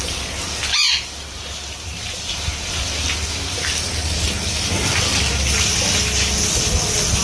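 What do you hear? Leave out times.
Water running from a garden hose and splashing over a dog's wet coat and the patio tiles. Three short, sharp, loud high sounds stand out over it.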